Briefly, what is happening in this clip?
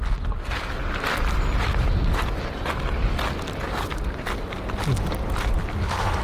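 Running footsteps on pavement at a steady stride, over a low rumble.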